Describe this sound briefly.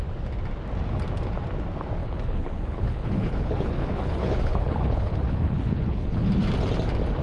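Jeep driving on a gravel road: a steady low rumble of tyres on gravel and the running engine, with wind buffeting the microphone and a few small clicks.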